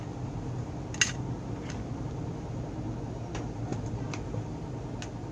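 Plastic clicks and ticks from a clear precision screwdriver case being handled and opened: one sharp click about half a second in, then several fainter ticks. A steady low hum runs underneath.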